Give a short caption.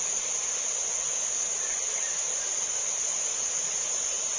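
Steady high-pitched chorus of insects droning without a break.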